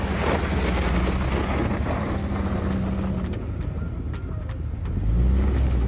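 Ford F-150 pickup's engine running steadily. About five seconds in it revs up, rising in pitch and getting louder for about a second.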